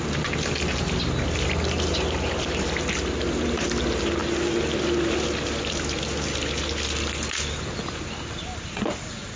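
Water from a garden hose pouring into and over rubber boots and splashing onto wet ground. A steady low hum runs under it and stops about three quarters of the way through, and there are a few sharp knocks, the loudest near the end.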